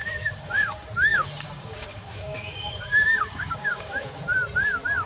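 Two runs of short whistled chirps, each note rising then falling, with a pause of about a second and a half between the runs.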